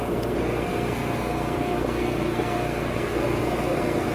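Steady hum of distant traffic and river boat engines, with a few faint steady engine tones and no sudden sounds.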